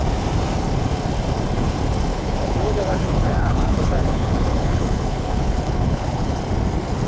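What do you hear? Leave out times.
Suzuki Gixxer SF 250 motorcycle's single-cylinder engine running on the move at low road speed, under steady wind and road noise.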